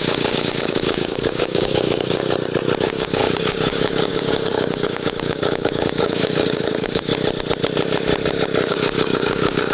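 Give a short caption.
Small engine of a homemade log-hauling winch running steadily with a fast, even beat.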